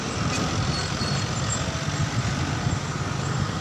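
Road traffic: a line of box trucks and cars driving past, a steady rumble of engines and tyres.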